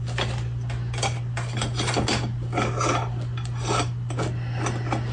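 Loose metal gun parts being handled on a tabletop: scattered light scrapes, rubs and small clicks of steel tubes and barrel pieces being picked up and set down, over a steady low hum.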